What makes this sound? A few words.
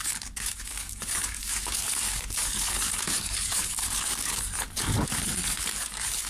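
aluminium foil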